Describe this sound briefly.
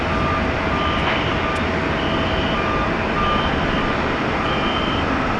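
Rolls-Royce Trent XWB engines of an Airbus A350-900 on final approach, a steady distant jet rumble, with a faint high beeping repeating over it.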